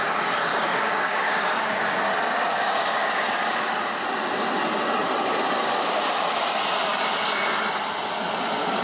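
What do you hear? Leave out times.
Turbine engine of a radio-controlled F-16 model jet running loudly on the ground, a steady jet rush with a high whine that wavers up and down in pitch.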